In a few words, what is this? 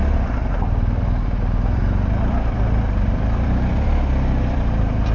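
motorcycle engine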